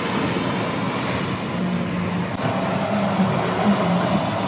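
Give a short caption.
Tennant T7AMR robotic ride-on floor scrubber running: a steady mechanical drone from its scrub-brush and vacuum motors.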